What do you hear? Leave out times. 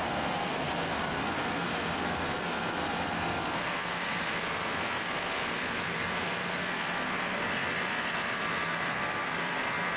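Fire apparatus engine running steadily: an even, continuous noise with a steady hum and whine, with no break.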